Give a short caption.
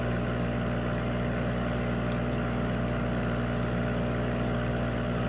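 Aquarium air pump humming steadily, with the air bubbles from its line streaming up through the tank water.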